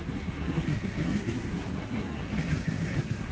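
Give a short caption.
Freight train of flatcars loaded with trash containers rolling past.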